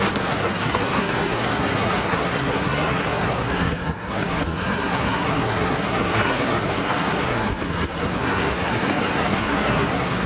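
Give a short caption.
Steady rush of airflow and motor noise picked up by the onboard camera of an FPV Raptor radio-controlled plane in flight.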